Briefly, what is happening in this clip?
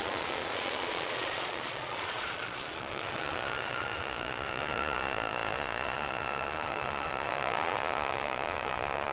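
A Boeing 767-300F freighter's twin GE CF6-80C2 turbofans on landing. The jet noise grows louder with a high whine as it passes low in the flare. After it passes, the whine drops in pitch and the engines stay loud through touchdown and the roll-out.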